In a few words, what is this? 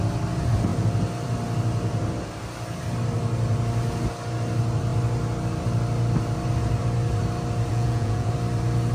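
boat engine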